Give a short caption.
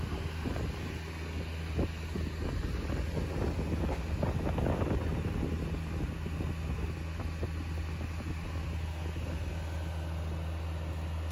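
An engine idling steadily at the sawmill.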